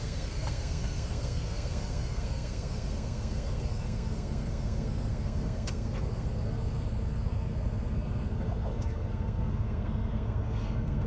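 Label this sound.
truck engine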